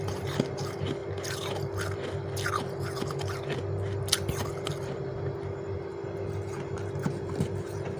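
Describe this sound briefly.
Crunches of soft, snowy freezer frost.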